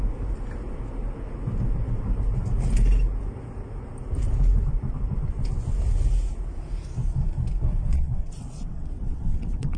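Low, uneven rumble of a car driving along a road, heard from inside the cabin, with a few faint clicks.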